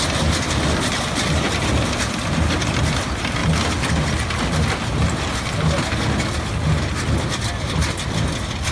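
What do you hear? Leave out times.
Belarus tractor engine running under load while driving a Kyrgyzstan pick-up square baler, which clatters as its pickup tines and plunger pack hay into bales, with repeated low thuds from the pressing.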